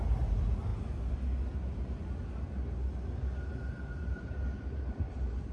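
Steady low outdoor rumble at an open elevated light-railway platform, with a faint thin whine for a second or two around the middle.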